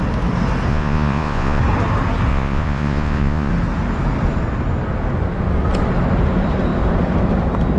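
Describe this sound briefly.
Steady city street traffic noise, cars running along a busy avenue, heard from a moving camera in a bike lane.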